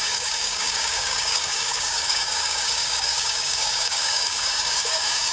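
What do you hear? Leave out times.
Steady, loud rushing of muddy floodwater pouring across a road.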